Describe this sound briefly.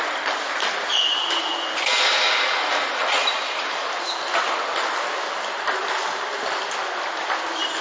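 Table tennis balls clicking off bats and tables at many tables at once, an irregular patter of hits that echoes through the hall.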